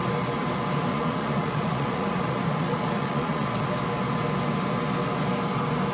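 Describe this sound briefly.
Flux sizzling under a JBC soldering iron tip as it tacks the pins of a TQFP48 chip.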